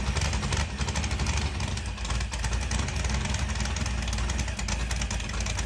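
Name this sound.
motorcycle engine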